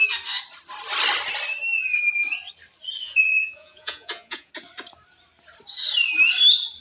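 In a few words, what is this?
parakeet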